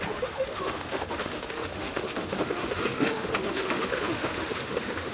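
A crowd of fish thrashing at the water's surface in a feeding frenzy, competing for food thrown to them. It is a steady rush of many small splashes and slaps.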